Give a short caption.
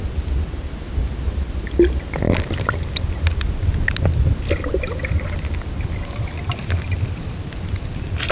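Water heard through a camera's waterproof housing held underwater beside a kayak: a muffled low rumble, with scattered sharp knocks and clicks.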